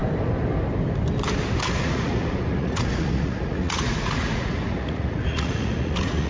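Camera shutters clicking sharply at irregular intervals, about nine times, over a steady background hum of a crowded square.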